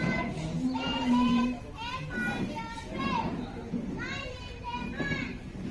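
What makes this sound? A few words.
children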